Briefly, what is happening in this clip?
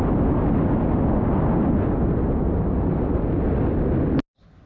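Loud, steady rush of wind buffeting the microphone, with road noise, while travelling along a paved road at speed.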